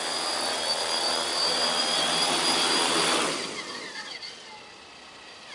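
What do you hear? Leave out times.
Large four-rotor agricultural spray drone coming in to land, its propellers whirring with a high motor whine and growing louder as it nears.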